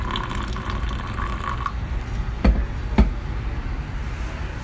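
Tea poured from a silver Moroccan teapot into a glass: a steady splashing stream that stops about two seconds in. Then two sharp knocks about half a second apart.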